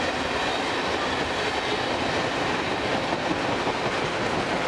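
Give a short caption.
Freight cars of a manifest train rolling past, a steady noise of steel wheels on the rails.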